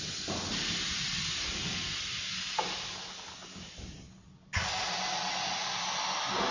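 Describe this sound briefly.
Vacuum forming machine's air system hissing loudly as the hot plastic sheet is formed over the mould. The hiss starts suddenly after two short clunks, holds steady, dies away.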